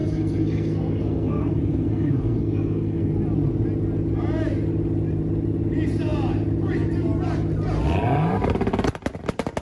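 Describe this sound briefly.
Tuned car engines held at high, steady revs in a rev battle.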